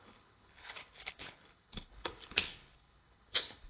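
Tarot cards being shuffled by hand: a few soft card clicks and a swish, then one sharper card snap near the end.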